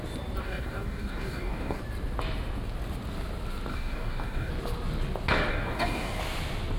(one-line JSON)
{"title": "place Richelme, Aix-en-Provence, Fr. - market ambience", "date": "2014-01-09 08:40:00", "description": "Place Richelme, food market setup, walk around the market\n(Sony PCM D50, OKM2)", "latitude": "43.53", "longitude": "5.45", "altitude": "207", "timezone": "Europe/Paris"}